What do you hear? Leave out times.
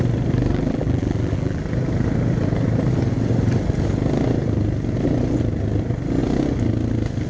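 ATV engine running steadily at trail speed, heard close up from the rider's helmet.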